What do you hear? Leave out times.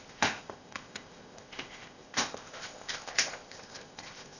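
Embossing stylus pressing and scraping on a thin sheet of gold embossing foil, making irregular sharp clicks and short scratches.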